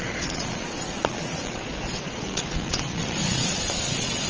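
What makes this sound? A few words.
plant rustling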